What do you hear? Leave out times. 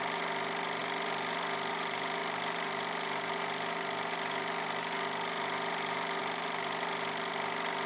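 Movie projector running: a steady mechanical whir made up of many constant tones, with an even pulsing beat underneath.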